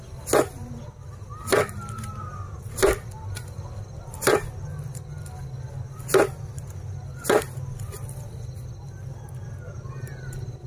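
A bundle of dried broom grass swung and beaten down hard, six sharp whacks over about eight seconds, then it stops.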